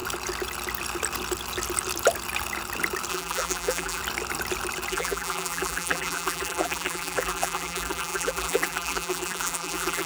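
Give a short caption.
Tabletop water fountain running, water trickling and splashing steadily with many small drips.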